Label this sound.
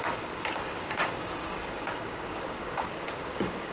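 tableware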